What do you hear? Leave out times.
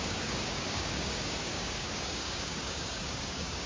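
Steady, even rushing of falling water.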